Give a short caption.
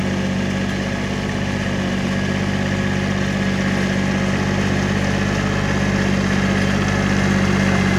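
Kubota B7100 compact tractor's three-cylinder diesel engine running steadily as it pulls a homemade drag box over a dirt driveway, growing louder as it comes closer.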